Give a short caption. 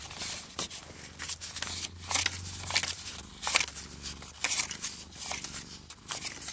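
Small paper cards or photographs being handled and flipped through by hand: close-up rustling with light taps and clicks.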